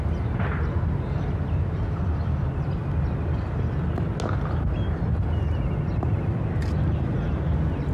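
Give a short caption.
A few sharp knocks of a cricket ball in net practice.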